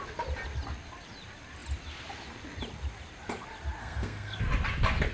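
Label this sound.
chicken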